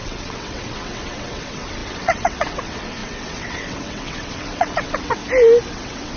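Pool water churning and splashing as people wade and swim through it. Two short runs of quick high-pitched calls cut through it, the second ending in a louder wavering cry about five and a half seconds in.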